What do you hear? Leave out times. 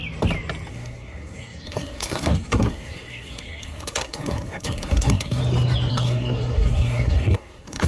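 Cordless reciprocating saw running and cutting through the camper's siding around a window frame in long steady stretches.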